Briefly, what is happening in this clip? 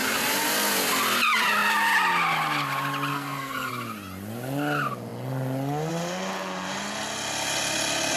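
Rally car engines revving hard, rising and falling in pitch again and again, with tyre squeal and skidding as the cars are drifted and spun. A BMW E30 rally car is among them.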